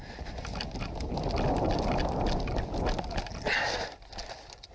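A player running over dry leaf litter and dirt: quick crunching footsteps that build up, are loudest in the middle, and ease off about four seconds in as the runner stops.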